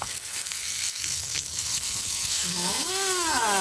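Steak and garlic frying in butter in a nonstick pan, a steady sizzle as the steak is turned over with metal tongs. In the last second and a half a voice makes one drawn-out sound that rises and then falls.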